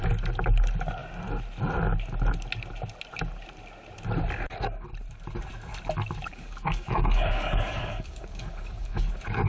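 Muffled underwater sloshing with a low rumble and irregular knocks, heard through an underwater camera housing mounted on a speargun.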